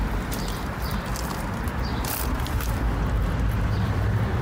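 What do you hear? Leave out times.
Carrier 38CKG air-conditioning condensing unit with a Copeland scroll compressor running: a steady low hum from the compressor and condenser fan, with a few light clicks over it.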